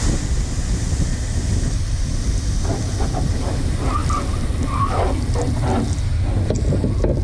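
Race car's fire extinguisher discharging into the cockpit, a loud hissing rush strongest in the first half-second and then easing, as the powder fills the cabin: the car is on fire. A steady low rumble runs underneath.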